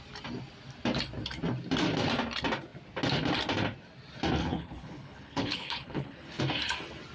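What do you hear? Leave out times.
Small hand-pumped hydraulic hose crimping machine being worked.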